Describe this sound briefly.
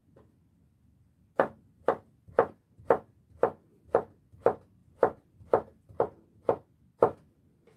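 Kitchen knife chopping on a cutting board.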